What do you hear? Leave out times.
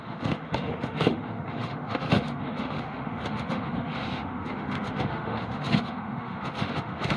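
Rocks knocking and scraping against one another as they are handled, with many irregular sharp clicks.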